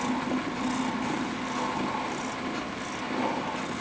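A cat purring faintly while held and cuddled, barely above near silence, with soft breathy puffs every half second or so.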